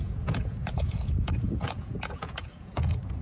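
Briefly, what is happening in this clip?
Irregular clicks and knocks of rope and gear being handled on a plastic kayak.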